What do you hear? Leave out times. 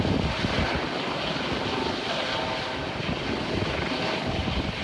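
U.S. Coast Guard rescue helicopter hovering overhead at night, its rotor and turbine engine running loud and steady, with a steady whine over the rotor noise.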